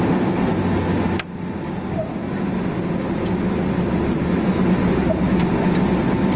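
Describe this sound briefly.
Cabin noise of a Boeing 767-300 as heard from a window seat over the wing: the jet engines run at low power with a steady hum.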